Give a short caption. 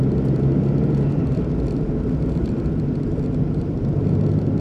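Car engine and road noise heard from inside the cabin while driving, steady throughout, with the engine note shifting as the car changes speed.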